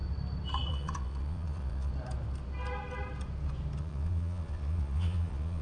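Small clicks and scrapes of a screwdriver and wire ends working the plastic screw terminals of a single phase preventer relay, over a steady low hum.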